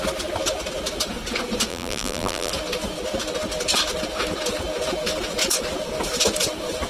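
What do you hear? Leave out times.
A few light, sharp clicks and taps of 3D-printed PLA lamp segments being handled and set down on a wooden floor.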